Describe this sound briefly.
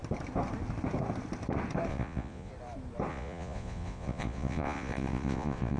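Paintball markers firing.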